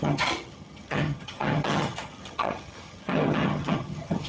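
A string of knocks and clunks from a closet door being opened and a seat being brought over and set down at a wooden table, the heaviest bumps a little past three seconds in.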